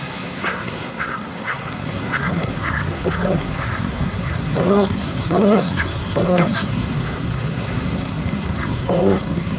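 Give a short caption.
Flock of domestic ducks quacking.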